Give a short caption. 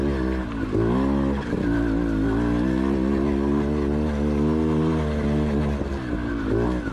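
Dirt bike engine running loud while being ridden slowly over rough trail.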